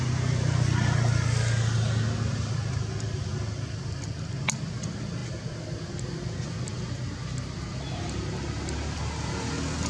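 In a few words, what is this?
vehicle engine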